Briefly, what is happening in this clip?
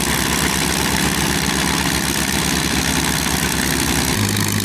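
The twin Rolls-Royce Merlin V12 piston engines of a de Havilland DH-98 Mosquito running at idle.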